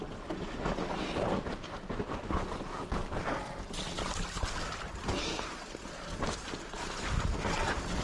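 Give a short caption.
Mountain bike descending a dirt forest trail: tyres rolling over dirt and roots with frequent knocks and rattles as the bike hits bumps, over a steady low rumble of wind on the microphone.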